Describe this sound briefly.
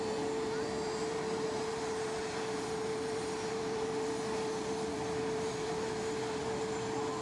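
Mil Mi-24P helicopter's twin turboshaft engines running on the ground as the main rotor spins up: a steady, loud turbine whine with one constant tone over a wide rushing noise.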